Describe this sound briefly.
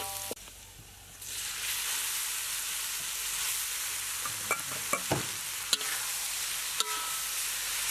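Food frying in hot oil in a steel wok, stirred with a metal spatula. First minced garlic sizzles while the spatula scrapes and squeaks against the pan. After a short break comes a loud steady sizzle.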